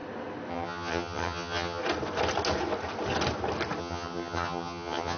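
Hotpoint Ultima WT960 front-loading washing machine running with its door open and its drum turning a load of towels. A steady motor hum runs under irregular clicks and knocks that start about half a second in, with one sharp knock near the end.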